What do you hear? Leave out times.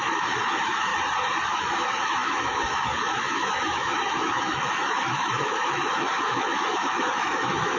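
Steady, even background noise: a continuous hiss with no speech, unchanging throughout.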